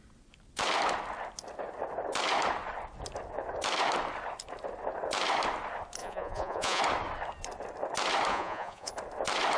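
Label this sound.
pistol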